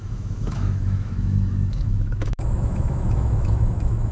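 Nissan vehicle's engine running with a steady low hum, heard from inside the cab; the sound cuts out for an instant about halfway through.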